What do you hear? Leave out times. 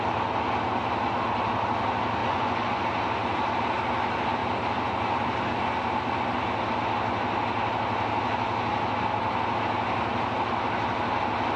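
Heritage diesel train engines running steadily, holding an even pitch and level throughout.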